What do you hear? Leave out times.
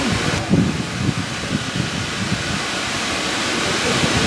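Steam locomotive, a GWR 2-6-2T tank engine, hissing steadily as it blows off steam.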